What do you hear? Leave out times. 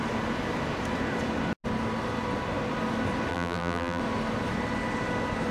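Steady drone of a ferry's engines and machinery heard from its outer deck, a constant hum under an even rush of noise.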